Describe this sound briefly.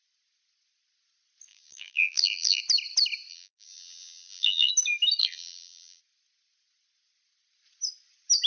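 A male Ryukyu robin singing four short, quick phrases of high trilled and chirping notes, with pauses between them.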